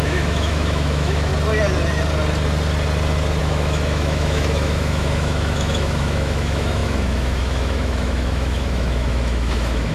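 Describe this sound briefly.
Polaris Ranger side-by-side utility vehicle running as it drives along, a steady low engine drone.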